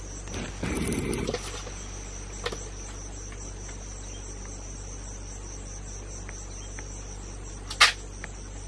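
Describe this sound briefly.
Insects trilling steadily, a high-pitched pulsing chorus throughout.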